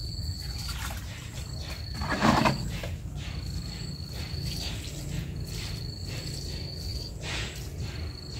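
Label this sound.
insect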